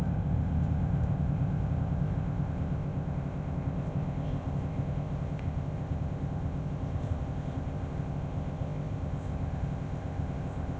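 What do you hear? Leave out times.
Cabin noise of an Airbus A330-900neo in its climb after takeoff.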